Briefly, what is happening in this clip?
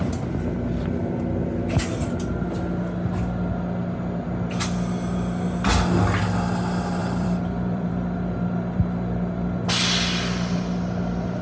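Steady hum of an M7 electric railcar heard from inside its small restroom, with scattered knocks and rattles.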